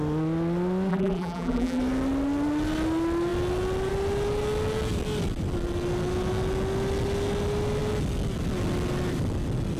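Motorcycle engine under the rider, accelerating with its note rising for about five seconds. The note dips briefly twice, then falls slowly near the end as the throttle eases off, over a steady rush of wind.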